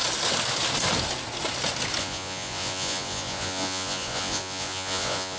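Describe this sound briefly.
Dry woven bamboo rustling and creaking as a bamboo panel is handled and fitted to a post.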